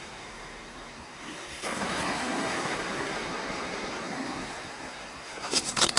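Sea waves breaking on the shore, over a steady hiss of surf. About one and a half seconds in, a wave washes in loudly and slowly fades. Near the end comes a quick cluster of sharp clicks.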